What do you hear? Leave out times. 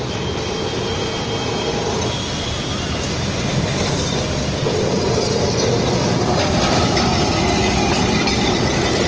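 Two-car Kolkata electric tram rolling along its rails, approaching and passing close by, its steel wheels rumbling on the track with a faint high squeal.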